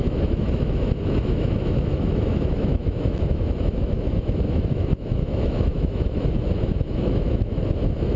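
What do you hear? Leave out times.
Steady rush of wind over the microphone of a camera mounted on a flying hang glider, a loud low rumble of airflow.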